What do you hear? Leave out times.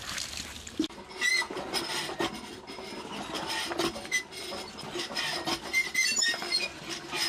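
Water running from a tap.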